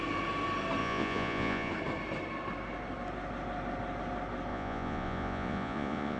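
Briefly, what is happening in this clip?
A DB double-deck Intercity (IC2) train passing close, its wheels clattering in a rhythm over rail joints, with a high whine of wheels in the later part.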